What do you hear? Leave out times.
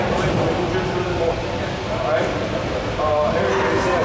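Many voices chattering in an echoing gymnasium, with a basketball bouncing on the hardwood floor now and then and a few short high squeaks.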